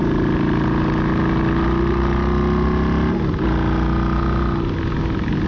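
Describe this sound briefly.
Harley-Davidson V-twin motorcycle engine running on the road, its note stepping and sweeping up and down in pitch with throttle and gear changes, over a steady rush of wind and road noise on the bike-mounted microphone.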